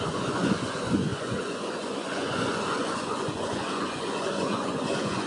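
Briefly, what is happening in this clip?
Freight train of tank wagons passing close by behind an SNCF Fret electric locomotive: steady rumble and clatter of wheels on the rails.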